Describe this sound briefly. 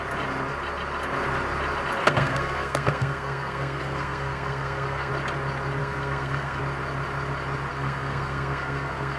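An engine idling steadily.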